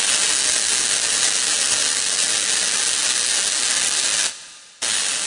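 A steady, even hiss that cuts off suddenly about four seconds in, followed by a shorter, quieter stretch of hiss that fades away near the end.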